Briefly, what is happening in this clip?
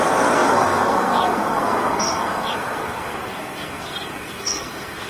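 Range Rover Evoque SUV driving off.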